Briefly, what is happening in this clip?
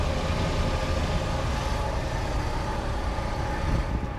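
A car engine idling: a steady low hum with a few even, unchanging tones above it.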